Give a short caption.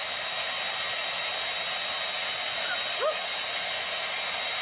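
Handheld hair dryer running.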